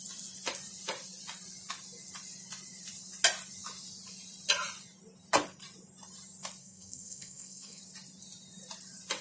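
Paneer paratha sizzling in oil in a nonstick frying pan while a metal spatula presses it down, with sharp taps and scrapes of the spatula against the pan. The loudest clicks come in the middle. A steady low hum runs underneath.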